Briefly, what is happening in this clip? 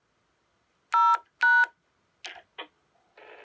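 Three short DTMF tone beeps sent from a Baofeng handheld radio.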